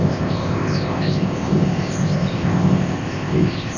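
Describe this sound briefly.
Birds chirping in quick runs of short, high calls, over the faint rubbing and pressing of hands kneading stiff sorghum-flour dough on a stone counter.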